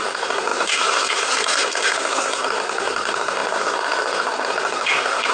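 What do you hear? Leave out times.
Two-stroke chainsaw engine idling steadily, with a fast even pulse.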